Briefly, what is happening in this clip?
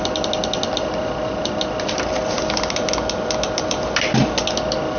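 Rapid, repeated clicking at a computer in three long runs.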